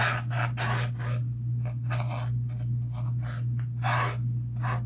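Glue tube's nozzle dragged across a craft-foam heart while glue is spread: short dry scratching strokes, roughly two a second, over a steady low hum.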